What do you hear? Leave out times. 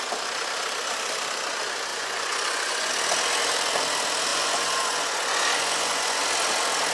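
Diesel Jeep Wrangler Rubicon with its top open, crawling over a rough dirt track.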